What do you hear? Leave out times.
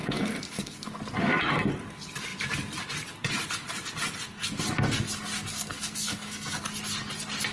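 A hot parts washer runs, with cleaning fluid splashing and spattering steadily as a transmission case is scrubbed in it. A steady low hum runs underneath.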